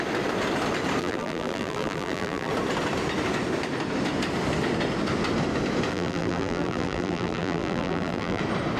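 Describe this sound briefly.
A New York City 7 subway train running on the elevated steel structure at the station, its wheels clattering steadily over the rail joints.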